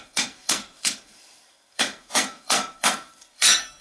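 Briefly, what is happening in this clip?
Hand hammer striking the hot end of a steel bar on an anvil, forging it into a ball-shaped finial.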